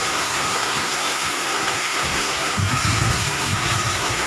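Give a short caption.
Heavy monsoon rain pouring steadily onto paving, puddles and trees.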